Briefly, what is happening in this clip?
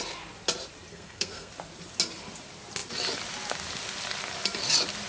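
Metal spatula scraping and knocking in a black iron wok as sliced onions are stirred and fry in hot oil.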